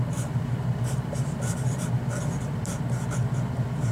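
Sharpie felt-tip marker writing on paper: a run of short, irregular strokes, over a low steady hum.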